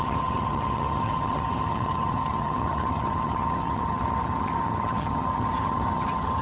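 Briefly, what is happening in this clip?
Tour train running, heard from inside the passenger coach: a steady rumble and rush of noise with a steady high whine over it.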